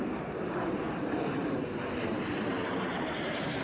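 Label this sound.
jet aircraft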